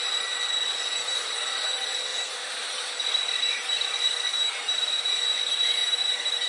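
Small L293-driven stepper motors of an Arduino mini CNC plotter whining and buzzing as they move a ballpoint pen over paper, writing letters. A steady high whine throughout, a little louder and rougher from about two and a half seconds in.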